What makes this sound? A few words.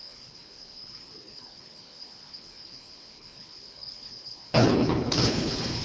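splash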